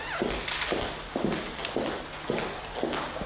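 Footsteps of high heels and leather-soled shoes clicking on a polished marble floor, about two steps a second, each click ringing briefly in the hall.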